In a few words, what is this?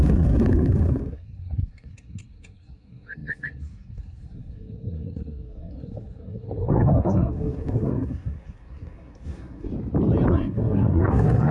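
motor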